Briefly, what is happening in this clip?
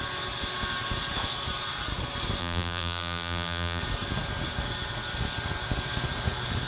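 Large sawmill band saw ripping a long wooden plank lengthwise, its blade giving a steady high-pitched whine over the hiss of the cut.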